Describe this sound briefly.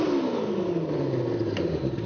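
Snowmobile engine running in place.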